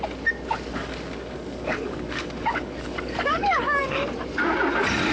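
Small dog whimpering in a few quick high notes that bend up and down, about three seconds in, among scattered light clicks.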